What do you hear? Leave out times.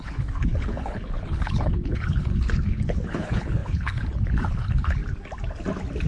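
Packraft paddled across still water.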